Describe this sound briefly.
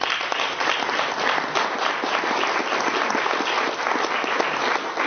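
Audience applauding, many hands clapping together at a steady level.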